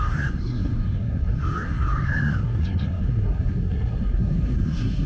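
Two drawn-out animal calls, each rising then falling in pitch, about two seconds apart, over a steady low rumble.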